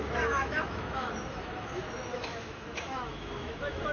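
Indistinct voices talking over the steady low rumble of a vehicle engine in street traffic.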